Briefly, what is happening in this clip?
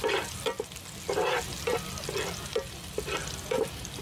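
Chopped garlic sizzling in hot soybean oil in a non-stick frying pan, with a metal spatula scraping and tapping against the pan as it is stirred.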